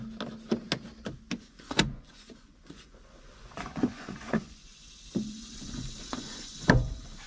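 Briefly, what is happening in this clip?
Scattered clicks, taps and scrapes of a screwdriver and hands working at the PTO control linkage inside a tractor's plastic side console.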